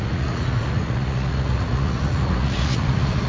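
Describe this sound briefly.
Diesel freight locomotives passing close by.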